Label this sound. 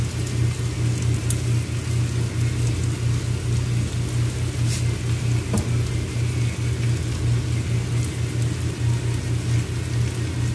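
frying food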